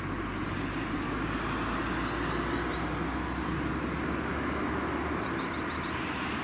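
ROPA harvester's diesel engine and digging gear running steadily as it works across the field, a continuous drone with a low hum. A bird chirps faintly a few times, with a quick run of four chirps about five seconds in.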